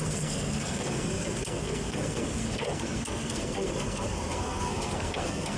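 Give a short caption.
Steady rain hiss over a city street during a typhoon, with scattered drip taps and traffic on the wet road below.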